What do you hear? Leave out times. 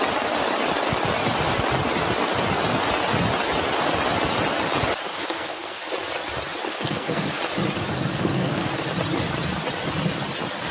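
Heavy rain pouring down steadily, falling on grass and on standing floodwater.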